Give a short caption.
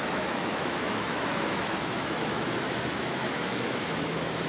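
Steady, dense rushing city ambience: traffic and outdoor noise with no single sound standing out.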